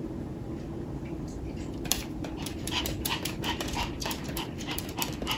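A Pomeranian panting faintly in quick short breaths, starting about two seconds in.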